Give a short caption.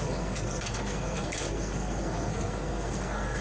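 A cat eating from a small metal dish.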